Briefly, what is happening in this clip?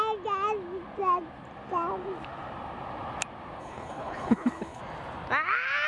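A dog whining.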